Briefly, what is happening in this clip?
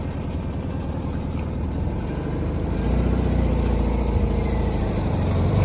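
1958 Volkswagen Beetle's air-cooled flat-four engine running at idle, its note rising and falling with light revs several times.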